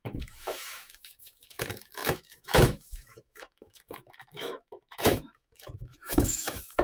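Cardboard shipping box being opened by hand: flaps pulled back and the packing inside handled, giving a string of irregular scrapes, rustles and knocks. The sharpest knocks come about two and a half seconds in and again about four and a half seconds in.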